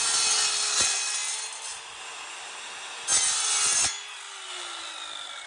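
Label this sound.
mitre saw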